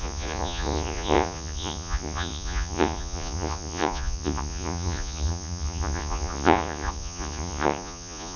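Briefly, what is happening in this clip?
Insects keep up a steady high-pitched chorus, broken by scattered irregular clicks and knocks and a low rumble that comes and goes.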